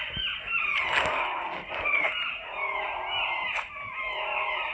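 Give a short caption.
A dense chatter of many birds calling at once: short, overlapping chirps and clucks that keep up without a break.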